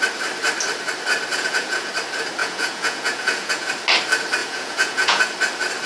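A steady background hiss with a faint, even pulsing, broken by a few sharp clicks and taps from a plastic hair-cream tube being handled. The loudest click comes about three and a half seconds in.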